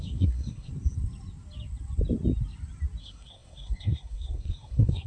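Small birds chirping with many short, high notes, densest in the middle, over low rumbling noise on the microphone that swells near the middle and again near the end.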